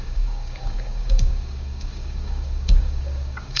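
A few faint, scattered clicks over a steady low hum during a pause in speech.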